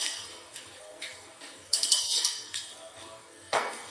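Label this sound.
spoon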